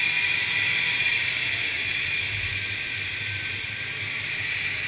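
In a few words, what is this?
snowmobile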